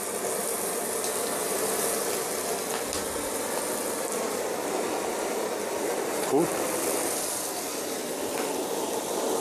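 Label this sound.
blowtorch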